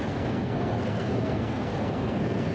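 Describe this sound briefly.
Steady, loud wind rushing over the microphone of a skydiver's camera under a newly opened parachute.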